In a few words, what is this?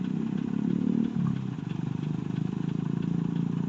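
truck engine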